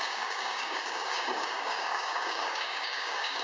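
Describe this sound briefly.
Audience applauding.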